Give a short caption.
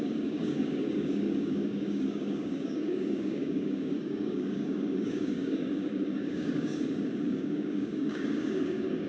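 Steady low rumble of ice-rink background noise, with faint distant voices now and then.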